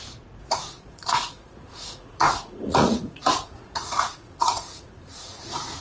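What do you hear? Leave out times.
Spoon stirring coarse, oily pickle masala with red chilli powder in a stainless steel bowl: a series of short, irregular scrapes and rustles, each stroke scraping against the bowl.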